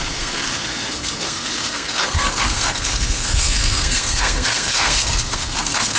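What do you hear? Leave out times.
A garden hose spray nozzle rinsing soap off a motorcycle.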